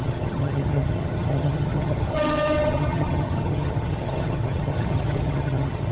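Jet skis running on a river, a steady low engine drone, with a single short horn toot a little under two and a half seconds in.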